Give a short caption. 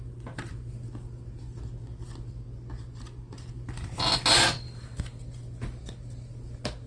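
Wrapper of a Donruss baseball card pack being torn open and crinkled.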